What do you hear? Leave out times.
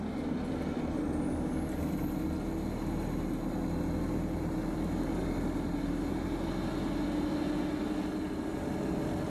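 Inside an Alexander Dennis Enviro200 MMC single-deck bus with an Allison automatic gearbox, under way: a steady engine and driveline drone whose pitch slowly shifts.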